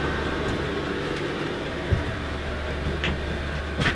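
Low steady rumble and hum with a few soft knocks, about two seconds in and again near the end, from someone walking with a handheld camera through a parked bus.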